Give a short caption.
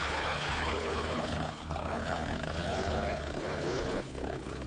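Two-stroke dirt bike engine revving up and down repeatedly, its pitch rising and falling as the throttle is worked.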